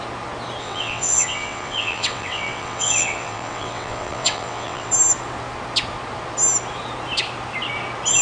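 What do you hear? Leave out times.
Mockingbird singing.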